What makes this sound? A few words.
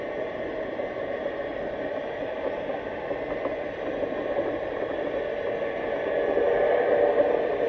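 underwater ambience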